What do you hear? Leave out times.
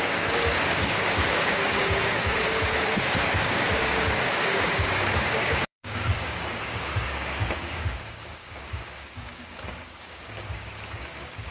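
Heavy rain pouring steadily, hissing on a wet road and vegetation.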